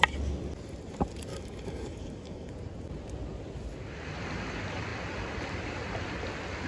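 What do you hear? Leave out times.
Knife chopping on a wooden cutting board.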